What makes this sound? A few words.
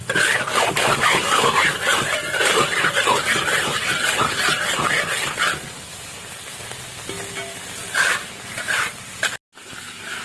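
wok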